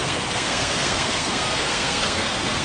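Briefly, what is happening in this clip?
Waterfall in a mountain stream running high after typhoon rain: a loud, steady rush of falling white water at close range.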